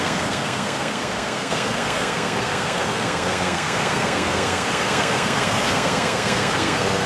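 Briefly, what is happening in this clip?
Sea surf breaking and washing against a rocky lava shoreline: a steady rush of water that swells and eases a little.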